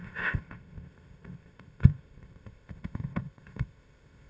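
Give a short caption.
Wind buffeting and handling noise on a GoPro Hero2 carried on a hand-held PVC pole mount.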